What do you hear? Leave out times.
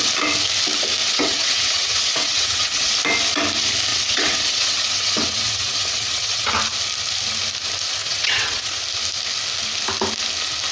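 Sliced onions frying in hot oil in a nonstick pot: a steady sizzle, with irregular scrapes and taps as a spatula stirs them.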